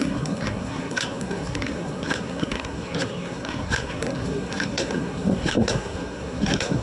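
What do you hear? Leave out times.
Scattered light metallic clinks and jingles from metal bangle bracelets on the wrist working a hot glue gun around the edge of a glass plate.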